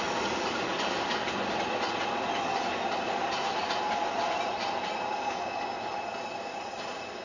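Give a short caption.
Subway train passing on elevated steel track.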